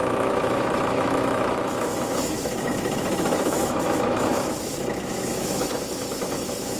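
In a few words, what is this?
shop tools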